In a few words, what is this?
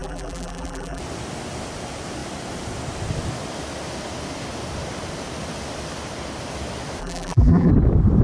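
jet airliner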